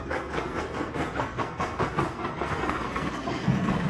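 A large sheet of paper rustling and crackling as it is unfolded and shaken out by hand, in a quick, irregular run of crinkles.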